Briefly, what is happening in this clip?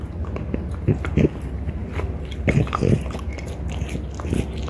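French bulldog gnawing a deer antler: irregular hard crunches, scrapes and clicks of teeth grinding on the antler.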